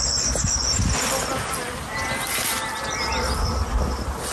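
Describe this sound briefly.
Near-quiet meadow ambience: faint high-pitched chirping and buzzing of insects over a low rumble.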